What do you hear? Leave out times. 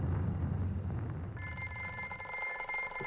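A deep rumble of bomb blasts dies away.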